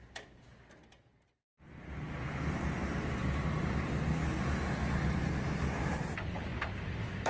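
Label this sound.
steel beams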